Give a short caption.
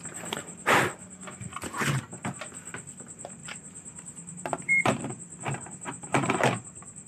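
Irregular knocks, clicks and clatters of a multimeter and tools being handled over a TV circuit board, with several louder clatters spread through, over a faint steady high-pitched tone.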